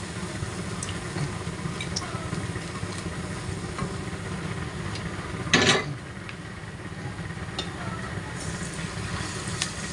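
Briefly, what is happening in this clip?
Batter-coated kangkong (water spinach) leaves deep-frying in hot oil in a wok: a steady sizzle with scattered small crackles.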